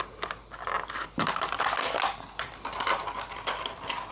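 Handling noise from plastic makeup tubes and packaging close to the microphone: a run of clicks and rustles, loudest about a second and a half to two and a half seconds in.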